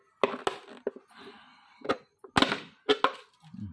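Handling noises: a string of sharp knocks and clatters, about seven, with a short rustle between them, as bait and a plastic jar are handled.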